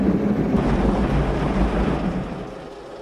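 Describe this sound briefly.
Automatic rollover car wash heard from inside the car.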